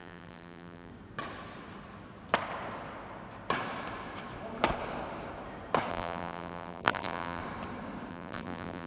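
Badminton rally: rackets striking the shuttlecock six times, about once a second, each sharp hit ringing on in the echo of the hall.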